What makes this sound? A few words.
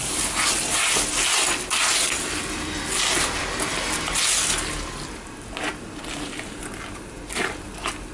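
kitchen appliance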